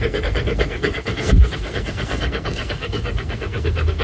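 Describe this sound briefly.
Corgi panting with rapid, even breaths, faint.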